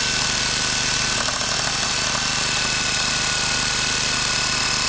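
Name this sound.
jigsaw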